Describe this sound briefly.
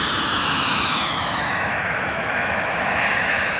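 JetCat P300 Pro model jet turbine of a Krill ARES XL running, a steady jet roar whose tone sweeps up and down as the aircraft hangs and turns low overhead.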